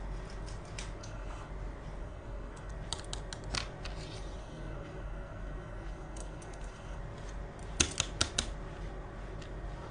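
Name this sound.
plastic toys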